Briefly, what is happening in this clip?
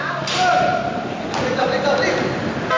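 Over the spectators' voices, a court game buzzer sounds.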